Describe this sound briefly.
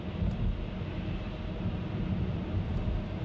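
Car driving, heard from inside the cabin: steady road and engine noise with a constant hum, and a few brief knocks along the way.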